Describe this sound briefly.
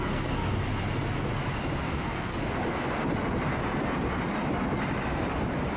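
Diesel-hauled express passenger train passing at high speed.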